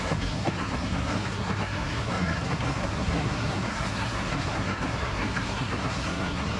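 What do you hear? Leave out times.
A diesel locomotive's multi-tone horn sounds as the train passes.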